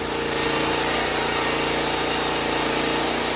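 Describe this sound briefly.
Portable band sawmill cutting through a log: the saw head's engine runs steadily under load with a constant hiss from the band blade in the wood.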